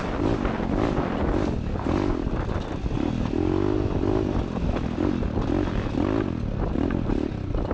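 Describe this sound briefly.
Enduro dirt bike engine running loud and continuously, its pitch rising and falling as the throttle is opened and eased.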